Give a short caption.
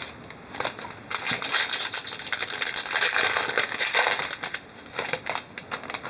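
A trading-card pack's foil wrapper being torn open and crinkled by hand.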